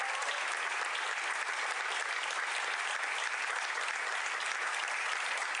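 Audience applauding: loud, dense, steady clapping.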